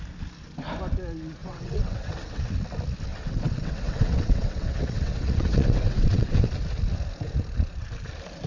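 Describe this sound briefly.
Mountain bike ridden over a rough trail: a continuous rumbling rattle of tyres and frame over dirt and stones with scattered knocks, and wind buffeting the camera microphone.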